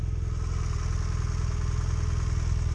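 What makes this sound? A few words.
motorcycle engine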